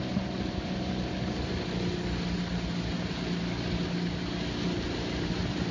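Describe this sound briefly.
Motorboat engine running steadily at towing speed, with the rush of spray from a barefoot skier's feet planing on the water.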